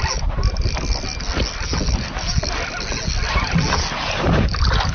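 Spinning reel being cranked as line is reeled in, its gears ticking, over a steady low rumble of wind on the microphone.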